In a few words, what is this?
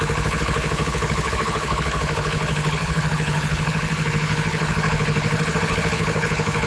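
motorcycle engine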